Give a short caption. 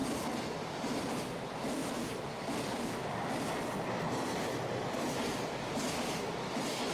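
A long container freight train passing close at speed, its wagon wheels clattering in an evenly repeating rhythm.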